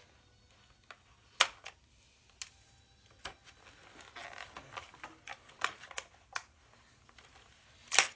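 Handling and unboxing of a plastic Beyblade launcher and its packaging: scattered clicks and rustling, with two loud sharp snaps, one about one and a half seconds in and one near the end.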